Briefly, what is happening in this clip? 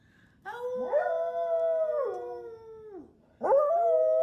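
English Springer Spaniel howling, its 'singing': four long drawn-out howls with short pauses between them.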